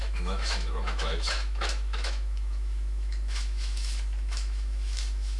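A steady low hum with scattered light clicks and taps of paintbrushes and paint tools being handled at the palette and easel, busiest in the first two seconds and again toward the end.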